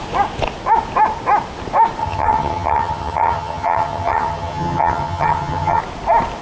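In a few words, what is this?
dog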